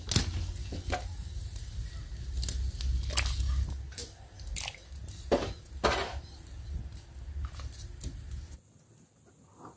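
Irregular crunching and tearing noises with scattered sharp clicks, as of chicken being pulled apart or eaten, over a low hum that cuts off about eight and a half seconds in.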